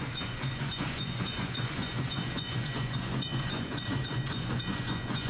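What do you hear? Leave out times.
Durango & Silverton K-28 steam locomotive No. 473, a 2-8-2 Mikado, running toward the listener.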